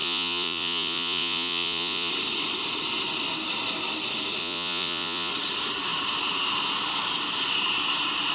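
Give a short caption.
Steady, high-pitched whirring of a small camera drone's propellers and motors, held level while hovering, with no breaks.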